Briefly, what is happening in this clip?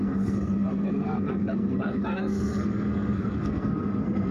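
Steady engine and tyre noise heard from inside a car's cabin cruising at highway speed, with a constant low drone.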